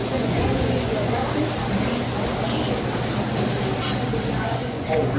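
Busy restaurant room tone: indistinct voices of diners and staff over a steady hum and high hiss, with one sharp click about four seconds in.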